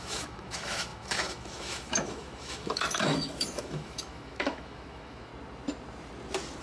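Hand tools being rummaged through and handled: scattered clicks and knocks, with a louder cluster and a short metallic clink about three seconds in.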